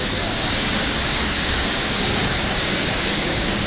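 Steady background noise of a busy outdoor city forecourt, an even hiss with faint distant voices.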